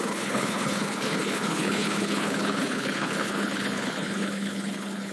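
John Deere tractor diesel engines running hard and steady as two tractors pull against each other in a tug-of-war, with a constant drone; the sound slowly fades in the last couple of seconds.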